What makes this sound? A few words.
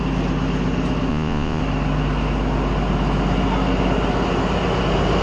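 diesel train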